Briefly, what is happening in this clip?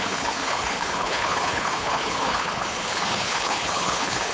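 Honda CB400 Super Four's inline-four engine running at a steady pitch while riding, heard on board under a constant rush of air and road noise.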